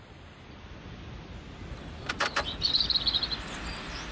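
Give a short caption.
Doors of a BMW 3 Series saloon being unlatched and opened.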